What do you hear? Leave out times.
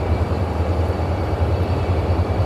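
Diesel passenger locomotive idling while the train stands at the station, a steady low hum.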